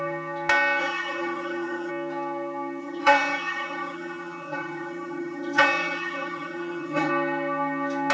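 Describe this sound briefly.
Large swinging church bell, cast by the Fischer brothers in 1930 and tuned to C-sharp, rung by hand with a rope for a funeral toll. The clapper strikes over and over, its long ringing overlapping from one strike to the next, after a little rope and frame handling noise before the first strike.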